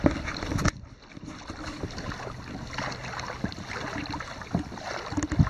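Water splashing and rushing along the hull of a Hobie i12s pedal kayak moving at speed, with a couple of light knocks.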